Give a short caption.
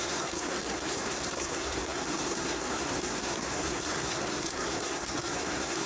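Salmon fillet sizzling and crackling on aluminium foil in a hot pan, over a steady low hum.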